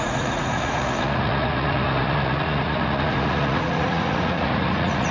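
Diesel engine of a Mercedes-Benz concrete mixer truck with a pump boom, running steadily.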